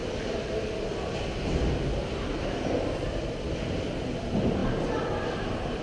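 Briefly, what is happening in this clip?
Ice rink ambience: a steady low rumble with faint, distant voices and scattered scrapes.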